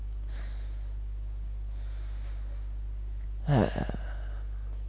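A man breathing, with a short voiced sigh falling in pitch about four seconds in, over a steady low hum.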